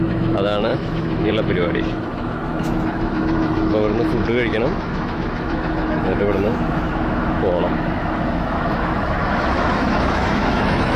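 Ashok Leyland tourist bus's diesel engine idling with a steady hum, with snatches of voices nearby. A broad rushing noise swells near the end.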